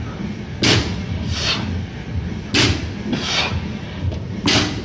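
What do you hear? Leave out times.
Loaded barbell plates knocking down onto the stacked plates and mats on each deadlift rep.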